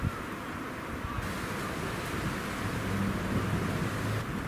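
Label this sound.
ambience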